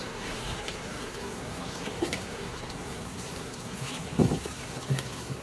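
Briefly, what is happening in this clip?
Steady low hum with scattered soft clicks and taps, a few of them sharper and louder, like small drips.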